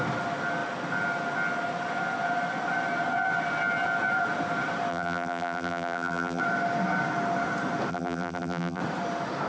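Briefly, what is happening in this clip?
Iyotetsu 3000 series (ex-Keio Inokashira Line 3000 series) electric train running, heard from inside the car: steady wheel-and-track rumble with a steady high electrical whine.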